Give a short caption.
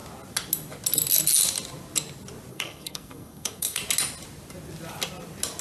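Wrench clicking and clinking on the timing-belt tensioner bolts of a Ducati engine as they are cracked loose, in short irregular bursts of metallic clicks.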